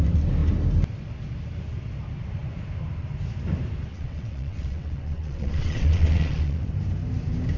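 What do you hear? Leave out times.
Light clicks, taps and plastic rustling as small items are handled on a desk.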